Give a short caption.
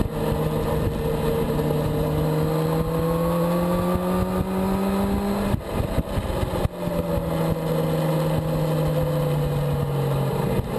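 Suzuki GSX-R750 inline-four sportbike engine under hard acceleration, heard over wind rush.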